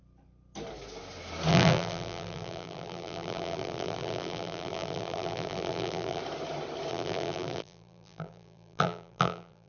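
Twin-cylinder air compressor switched on and struggling, with a loud surge about one and a half seconds in, then running with a rough drone for several seconds before cutting off suddenly. The pump runs badly and its motor can barely start it. Near the end come five sharp knocks, each dying away quickly.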